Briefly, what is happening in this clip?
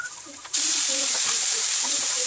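Food frying in oil in a non-stick kadhai, sizzling steadily.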